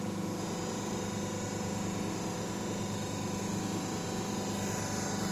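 Hydraulic paper plate making machine's electric motor and pump running, a steady mechanical hum with a fine rapid pulse.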